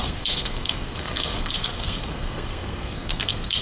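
Typing on a computer keyboard: scattered keystrokes in short irregular runs with pauses between them.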